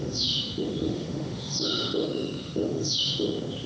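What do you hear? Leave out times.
A marker scratching in short strokes on a whiteboard.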